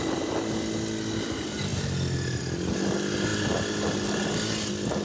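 Four-wheeler (ATV) engine running steadily while being ridden, its note shifting about one and a half seconds in.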